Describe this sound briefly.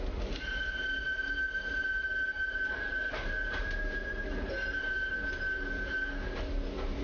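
Oslo tram running with a steady low rumble.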